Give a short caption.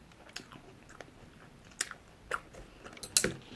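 A person chewing and nibbling a salt and pepper spare rib held in the hand: faint, irregular mouth clicks and bites.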